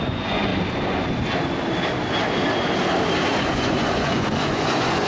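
Boeing 737 jetliner's turbofan engines at climb thrust just after takeoff: a steady jet roar with a thin high whine on top that slides slowly lower as the plane climbs away.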